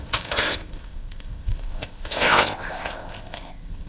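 Clothes hangers clicking and sliding along a closet rail as hanging clothes are pushed aside, with fabric rustling. Two bursts, about half a second in and a louder one about two and a half seconds in.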